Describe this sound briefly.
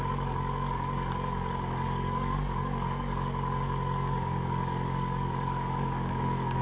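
Yamaha motorcycle engine running at a steady, low road speed in slow town riding, with a thin steady whine above it and road noise underneath.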